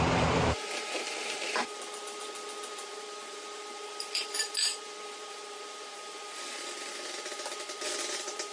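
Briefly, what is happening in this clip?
A few faint, short metallic clicks and clinks over a low steady background hum.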